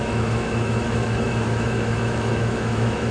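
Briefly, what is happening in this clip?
Steady mechanical hum of a crane's motor as it carries a hanging load, a low drone with a hiss over it.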